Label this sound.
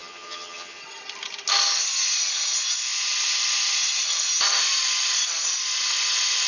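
table saw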